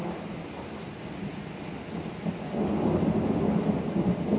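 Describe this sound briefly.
Thunder rumbling in several swells.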